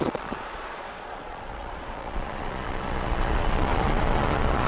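Car driving along, heard from inside the cab: a brief buffet of wind at the open window, then a low engine and road rumble that grows steadily louder from about two seconds in.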